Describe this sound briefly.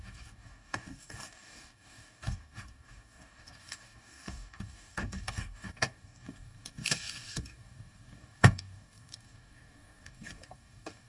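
Irregular knocks, thuds and scrapes of boots on a wooden plank floor and of firewood being handled and split into kindling.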